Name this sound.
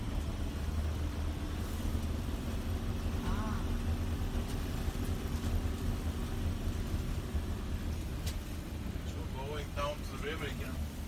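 vehicle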